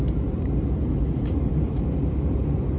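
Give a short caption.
Steady low rumble of an Airbus A319-131 in flight, heard from inside the cabin: engine and airflow noise.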